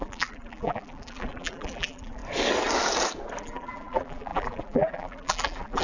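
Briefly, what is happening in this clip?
Close-miked eating of saucy noodles.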